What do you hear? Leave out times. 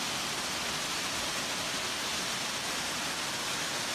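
Waterfall rushing steadily as one even hiss.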